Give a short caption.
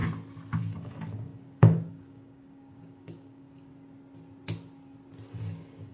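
Tools and a power-supply circuit board being handled on a workbench: a few scattered knocks and clicks.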